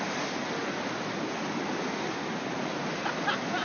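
FlowRider surf simulator's pumped sheet of water rushing steadily up its padded slope.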